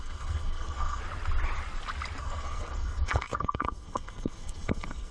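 Water sloshing around a camera held at the surface, with a low rumble. About three seconds in, the camera plunges under with a sharp splash. After that, scattered sharp clicks and pops are heard underwater.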